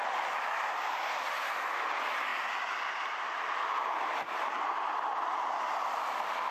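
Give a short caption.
Steady road traffic.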